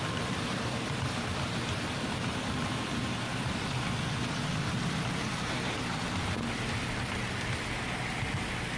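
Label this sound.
model train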